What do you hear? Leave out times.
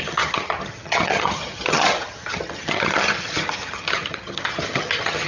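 Crumpled brown wrapping paper crinkling and rustling under the hands as it is smoothed and folded, in uneven crackles.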